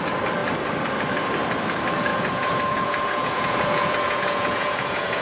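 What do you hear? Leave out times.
A pair of Freightliner Class 86 electric locomotives passing at low speed.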